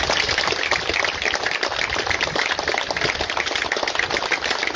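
Large crowd applauding: a dense, steady clatter of many hands clapping that starts just before and fades out near the end.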